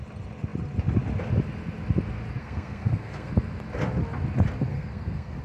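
Wind buffeting the microphone in gusts, with irregular soft knocks, over the distant running of a loaded dump truck driving away.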